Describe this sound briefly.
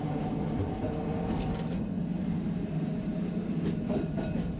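Liverpool tram No.762, a 1930s bogie car, running along the track as heard from its open driver's platform. A steady rumble of motors and wheels on the rails, with occasional clicks.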